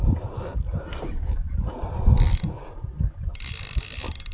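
Spinning reel's drag buzzing in bursts as a hooked fish pulls line off: briefly a little after two seconds in, then for about a second near the end. Low knocks and rumble from handling the rod lie underneath.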